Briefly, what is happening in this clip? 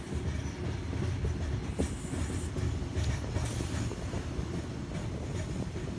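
A THN/NKF diesel railcar train running along the track, heard from an open carriage window as a loud, steady, low rumble of engine and wheels on rail.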